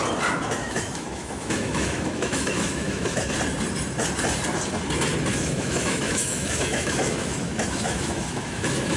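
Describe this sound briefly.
Loaded freight train wagons, gondolas and flatcars carrying large pipes, rolling past close by: a steady rumble with the wheels clicking over the rail joints.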